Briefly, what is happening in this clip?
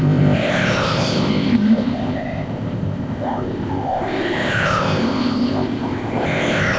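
SUPER GT race cars passing one after another at racing speed, engines at high revs.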